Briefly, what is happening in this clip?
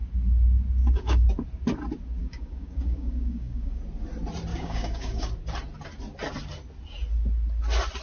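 Handling noises as shoes and small props are set in place.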